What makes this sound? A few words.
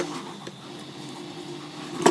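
handling clicks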